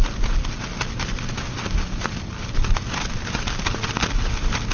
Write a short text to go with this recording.
Recording of sound from a feather flag at entrance to parking lot for REAL WC soccer field.